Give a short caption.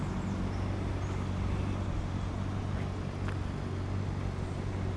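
Street traffic at a junction.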